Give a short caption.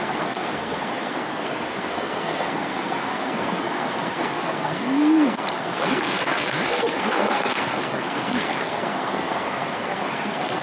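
Steady rush of flowing river water, with hands splashing in shallow water.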